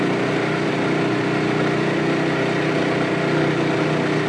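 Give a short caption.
A small boat's motor running steadily while under way, its pitch and level holding even throughout.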